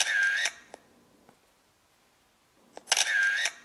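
Camera shutter sound, twice, about three seconds apart: each time a click, then a loud half-second whirr, then a small click. The two are identical.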